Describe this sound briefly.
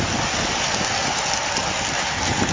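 A 16mm-scale double Fairlie model locomotive and its coaches running on 32mm-gauge garden railway track.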